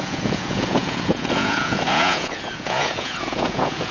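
TRS 250cc two-stroke trials motorcycle engine revving in short throttle blips, its pitch rising and falling.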